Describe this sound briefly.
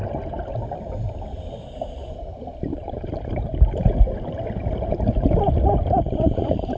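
Scuba regulator breathing heard underwater.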